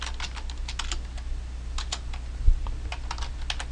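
Typing on a computer keyboard: a run of quick, irregular key clicks as a short phrase is typed in.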